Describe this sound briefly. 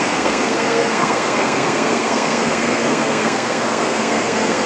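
A station escalator running downward: a steady, even rushing noise with a faint hum, unchanging throughout.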